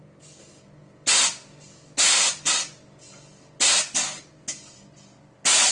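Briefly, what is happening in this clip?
Air-bag suspension valves on a Dodge Charger letting off short, sharp blasts of air as the bags are switched: about a dozen hisses, mostly in quick clusters of two or three. A steady low hum runs underneath.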